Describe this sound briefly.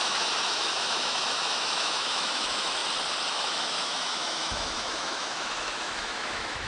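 Small mountain waterfall splashing down a rocky slope close by.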